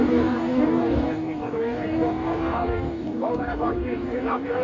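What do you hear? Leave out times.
Several autograss saloon race car engines running hard together as the pack races round a dirt oval, their pitch wavering up and down as the drivers work the throttle.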